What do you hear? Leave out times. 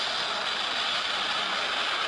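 A dense, unbroken mechanical clattering noise that holds steady throughout.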